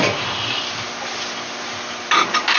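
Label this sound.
metal parts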